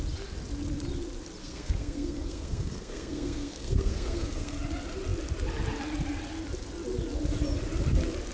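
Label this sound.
bird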